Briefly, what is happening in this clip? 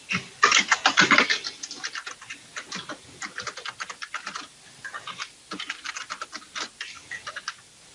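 Computer keyboard typing: quick runs of keystrokes broken by short pauses.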